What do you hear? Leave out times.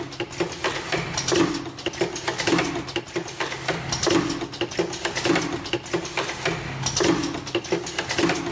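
Semi-automatic ultrasonic earloop welding machine for face masks running its cycle.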